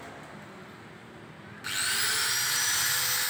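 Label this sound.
angle grinder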